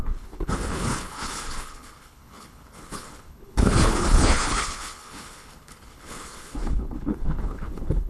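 Plastic packing wrap rustling and crinkling as it is pulled out of a cardboard shipping box, with a louder surge of crinkling a little under four seconds in.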